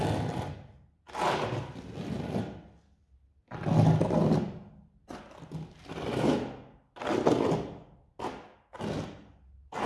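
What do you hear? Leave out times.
Notched trowel scraping and combing grey cement tile adhesive over a concrete floor.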